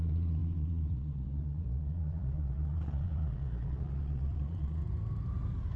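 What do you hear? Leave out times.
Steady low rumble of motorcycle engines running and riding along the street.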